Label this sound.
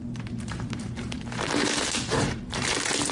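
slime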